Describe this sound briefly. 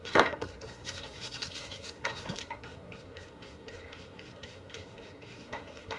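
Water-soluble wax pastel (gelato) crayon rubbed and scratched across paper in short strokes.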